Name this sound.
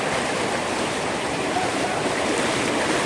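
stream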